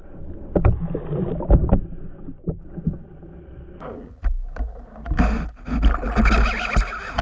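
Rushing water noise and sharp knocks picked up underwater as the camera moves and tumbles through lake weed, loudest in the second half.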